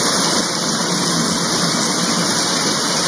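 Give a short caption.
Steady rain, a dense continuous hiss with no letting up.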